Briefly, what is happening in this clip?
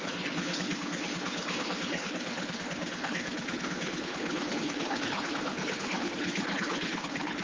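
A 2005 Honda VTX1300C's carbureted V-twin idles steadily through a loud aftermarket exhaust.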